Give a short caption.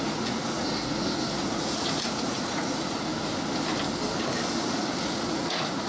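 JCB 3DX backhoe loader's diesel engine running steadily under load as the backhoe digs, with scattered sharp knocks and clanks from the bucket and arm working the earth and stones.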